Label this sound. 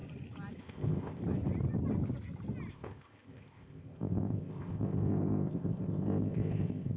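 wind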